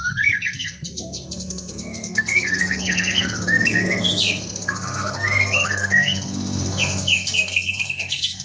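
White-rumped shama (murai batu) singing in a cage: a series of varied phrases of quick rising and falling whistles and rapid repeated notes, separated by short pauses.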